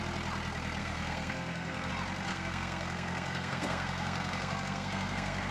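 An engine running steadily at constant speed, with a low, even hum.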